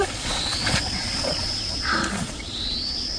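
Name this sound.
animal call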